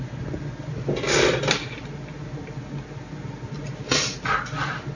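Things being handled on a desk: two short bouts of rustling and knocking, about a second in and again about four seconds in, over a low steady hum.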